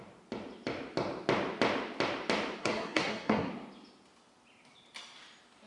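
Hammer driving a fine finishing nail through a carpet tile into the wall: about ten quick blows, roughly three a second, over about three seconds, growing louder. One fainter knock follows near the end.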